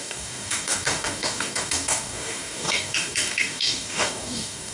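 Wicker basket cat carrier crackling in quick runs of sharp clicks: one run starting about a second in, a second about three seconds in, then a last faint click.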